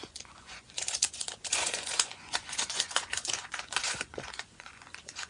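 Clear plastic packaging crinkling and rustling as makeup brushes and a pouch are handled: many short, irregular crackles.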